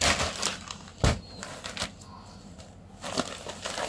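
Cotton sarees being handled and laid out on a cloth-covered table: soft rustling of fabric near the start and again near the end, with one sharp knock about a second in.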